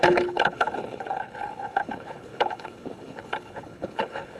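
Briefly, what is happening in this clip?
Footsteps crunching over rocky gravel, with sharp scrapes and knocks of brush and handling against the camera.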